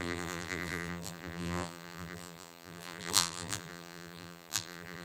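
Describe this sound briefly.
Small rubber-and-plastic LED safety light and its strap being handled: rustling with several sharp clicks.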